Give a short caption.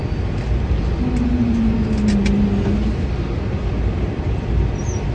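Indian Railways passenger coach rolling slowly into a station, heard from inside the coach: a steady low rumble.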